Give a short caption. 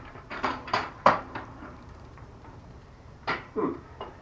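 Bicycle drivetrain clicking and clunking as the pedals are turned by hand and the chain is shifted across the rear cassette cogs.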